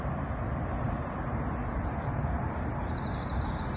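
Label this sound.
insect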